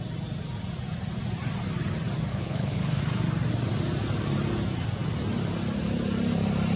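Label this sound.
vehicle engine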